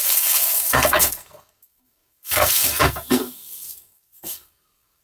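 Plastic packaging bags of filter media crinkling and rustling as they are handled, with two dull knocks of plastic parts against the desk, one about half a second in and one midway, and a short click near the end.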